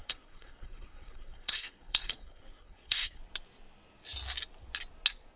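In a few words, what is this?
kitchen utensils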